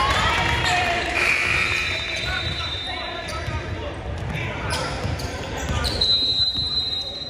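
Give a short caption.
A basketball bouncing on a hardwood gym floor during play.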